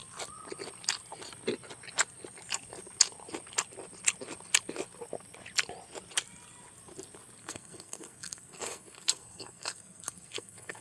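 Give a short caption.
Close-up eating sounds of chicken curry and rice eaten by hand: wet chewing and lip smacking, with many sharp clicks and crunches as meat is bitten off a chicken leg bone.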